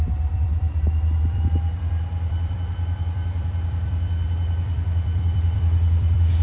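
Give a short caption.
EMD GP40-2 diesel locomotive's turbocharged V16 idling with a steady, evenly throbbing low rumble.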